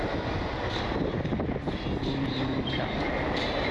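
Wind buffeting the microphone and tyre rumble from an electric bike riding at about 22 km/h, a steady loud rush with no break.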